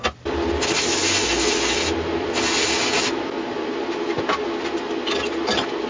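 A few light metal clicks as steel parts are handled in a bench vise, then a steady machine hum starts, with two passes of rasping noise over it in the first few seconds.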